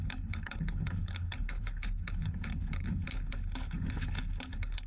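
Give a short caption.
Steady low rumble of wind and water on a camera fixed to a rowing double scull under way, with quick clicking and rattling throughout.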